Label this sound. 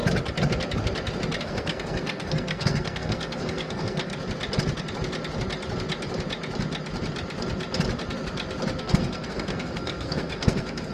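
tractor engine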